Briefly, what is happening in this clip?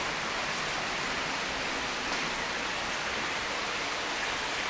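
Steady, even rushing ambient noise echoing in a concrete underpass, with no distinct events.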